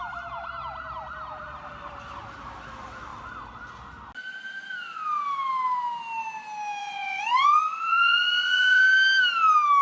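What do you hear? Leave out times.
Emergency vehicle sirens. A fire engine's siren starts with a slow wail rising and falling alongside a fast yelp.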